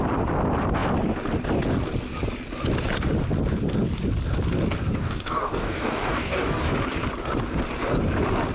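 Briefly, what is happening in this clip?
Enduro motorcycle running hard along a trail, its engine rising and falling under heavy wind buffeting on the microphone, with many short knocks and rattles from the bumps.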